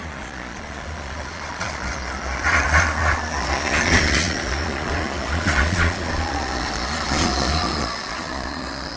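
A Bombardier Flexity 2 tram passes close by on street track: a low rumble of wheels on rail that builds to a peak midway, with a few sharp clacks, then falls away near the end. A faint whine slides down in pitch as it goes past.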